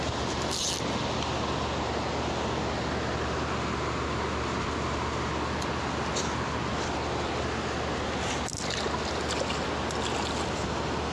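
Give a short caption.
Steady rush of river water flowing over rocks, with a low rumble underneath and a few faint small clicks and splashes.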